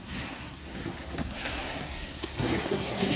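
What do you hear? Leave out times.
A small wood campfire crackling with a few sharp pops over a steady rush of river water.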